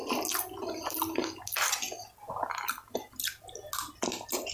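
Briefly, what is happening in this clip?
Close-miked chewing of veg chow mein noodles, with a dense run of short, sharp mouth clicks and smacks throughout.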